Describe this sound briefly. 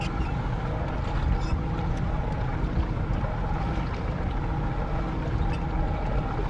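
Steady noise aboard a small rigid inflatable boat: a low engine hum mixed with wind and water, with a few faint clicks.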